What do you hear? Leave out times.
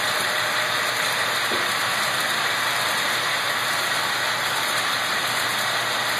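HO scale model freight train running along the layout track: a steady mechanical rolling noise of its wheels and drive.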